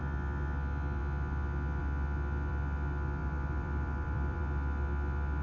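Steady drone of the Airbus A321's CFM56 turbofan engines heard from inside the passenger cabin: a deep, even rumble with several steady whining tones above it, unchanging throughout.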